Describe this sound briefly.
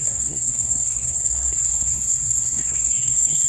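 Insects giving a steady, unbroken, high-pitched drone, over a low steady rumble.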